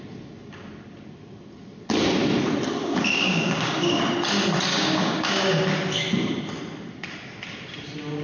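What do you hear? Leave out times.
A table tennis ball gives a few separate clicks.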